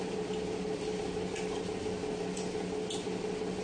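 Eating sounds: four short, wet clicks from chewing and handling food, spaced irregularly, over a steady electrical hum.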